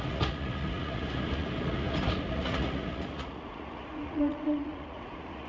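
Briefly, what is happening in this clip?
A passenger train on the move, heard from one of its coaches.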